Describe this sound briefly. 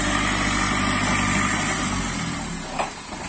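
JCB backhoe loader's diesel engine running hard as the machine pushes and levels soil with its front bucket.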